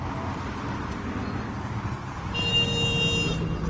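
Steady rumble of road traffic and car engines. About two and a half seconds in, a car horn sounds once for about a second.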